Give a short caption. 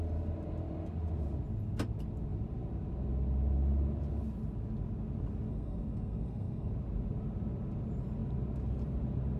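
Car driving on city streets: steady low rumble of engine and tyre noise, swelling a little now and then.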